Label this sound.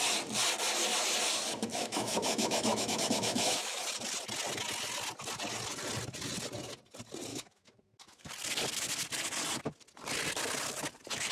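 sanding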